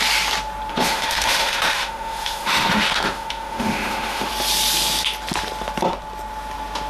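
Hands moving food packets about and rustling packaging, with scattered light knocks and clicks as items are set down.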